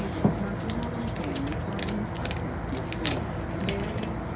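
Scattered soft clicks and rustles of hands handling a piece of fabric.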